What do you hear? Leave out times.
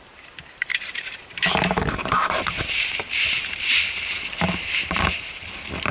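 Fishing tackle handled on a tackle-box lid.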